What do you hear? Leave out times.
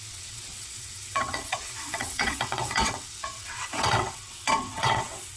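French toast sizzling in a nonstick frying pan, with a utensil scraping and knocking against the pan in two loud clusters as the slices are lifted out onto a plate.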